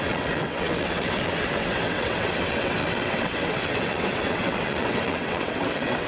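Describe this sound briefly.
Freight cars of a long mixed freight train (hoppers, tank cars, boxcars) rolling steadily past at track side, steel wheels running over the rails.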